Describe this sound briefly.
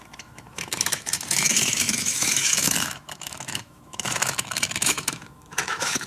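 Plastic parts of a Matchbox Fire Station Cliff Hanger toy playset and a small diecast vehicle being handled and operated: scattered clicks and clatters.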